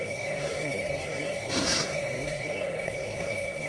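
A spoon scoops soft, moist milk curds from a mesh strainer into a stainless-steel mixer jar, with one brief soft scrape about two seconds in. A faint steady hum runs underneath.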